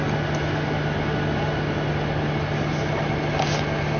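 Orion Teletrack alt-az mount's motors humming steadily as it slews on its own between panorama points, with one faint tick near the end.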